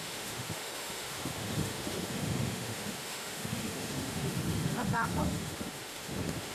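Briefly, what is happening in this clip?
Heavy rain pouring steadily.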